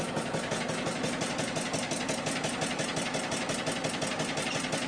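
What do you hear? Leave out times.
Inboard engine of a small wooden riverboat running steadily under way, heard from inside the cabin as a loud, fast, even beat of engine strokes.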